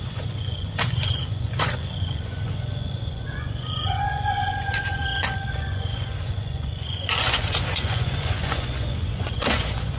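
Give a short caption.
Insects chirping and buzzing steadily.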